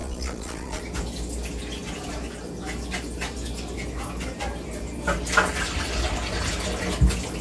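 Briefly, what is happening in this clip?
Kitchen tap running into a stainless-steel sink while a fish is cleaned under it, with small knocks and scrapes of hands and knife.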